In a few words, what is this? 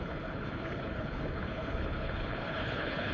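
wind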